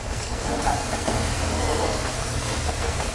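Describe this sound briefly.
Fat and barbecue sauce dripping from hanging chickens and sizzling on hot charcoal and cherry-wood embers, over a low steady rumble, with a few faint clicks.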